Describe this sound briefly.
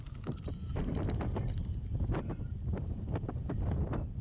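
Wind buffeting the microphone of a camera on a moving bicycle.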